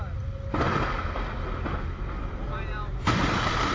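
Two sudden, loud thunder cracks from a close lightning strike, the first about three-quarters of a second in and a louder one just after three seconds, each trailing into a sustained rumble. Brief human exclamations are heard faintly in between.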